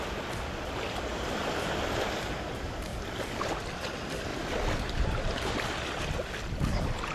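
Shallow surf washing over sand around the feet, with wind buffeting the microphone in gusts that grow stronger about four and a half seconds in and again near the end.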